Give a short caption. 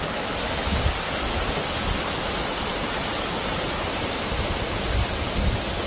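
Small mountain stream cascading over rocks.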